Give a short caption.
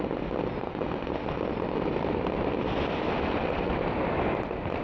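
Fireworks display going off without a break: a dense barrage of bangs and crackles.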